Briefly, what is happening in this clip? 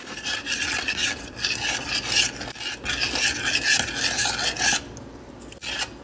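Metal spoon stirring a saucepan of oats, milk and sliced banana, scraping and knocking against the stainless steel pan.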